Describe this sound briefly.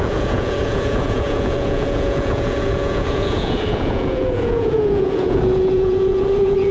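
Electric go-kart motor whining under the driver.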